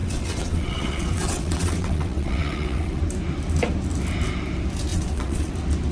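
Steady low room hum with faint rustling and scraping of couch upholstery being handled, and one sharp click about three seconds in.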